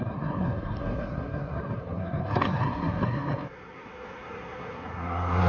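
Mazda 6 with its 2.3-litre four-cylinder engine driving on the road, heard from inside the cabin as steady engine and road noise, with a single click about two and a half seconds in. About three and a half seconds in, the sound cuts to outside: the car approaches, growing steadily louder, and passes close by at the end.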